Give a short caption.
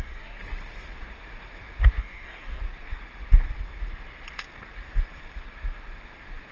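Steady rush of a fast river.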